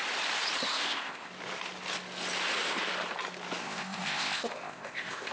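Push broom bristles scraping across a camper trailer's roof, sweeping off dry leaves in three long swishes.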